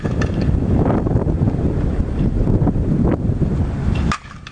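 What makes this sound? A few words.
softball bat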